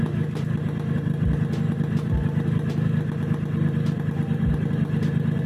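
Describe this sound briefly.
Yamaha RX-King's two-stroke single-cylinder engine kick-started, catching at once with a short rise in revs.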